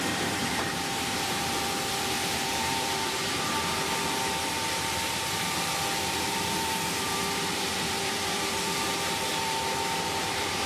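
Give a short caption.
Lentil peeling and splitting machine running: a steady loud mechanical rush with several high whining tones that fade in and out.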